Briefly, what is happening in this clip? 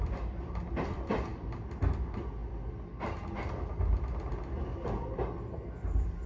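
Inside a moving electric commuter train: a steady low rumble from the running gear, broken by irregular clacks as the wheels pass over rail joints.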